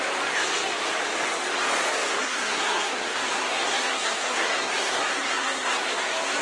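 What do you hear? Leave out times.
A pack of IMCA Sport Mod V8 race cars running at speed on a dirt oval, their engine notes rising and falling as they race past and through the turns.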